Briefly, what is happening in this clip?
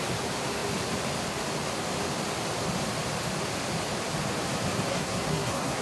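Small mountain waterfall rushing steadily into a plunge pool.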